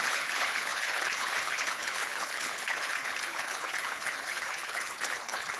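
An audience applauding: dense, steady clapping from a seated crowd, slowly dying down toward the end.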